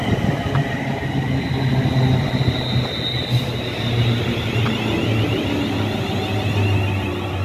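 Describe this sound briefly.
London Northwestern Railway Class 350 Desiro electric multiple unit running in past the platform and slowing, its traction motors whining in several high tones over a low hum.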